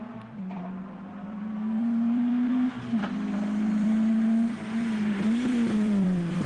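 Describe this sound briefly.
Rally car engines revving hard through the gears as the cars drive past one after another, the pitch climbing and dropping back again and again with each shift, along with tyre noise on the road.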